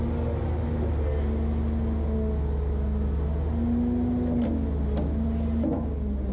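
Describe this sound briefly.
Diesel engine of a tracked log loader running steadily, its note shifting a little.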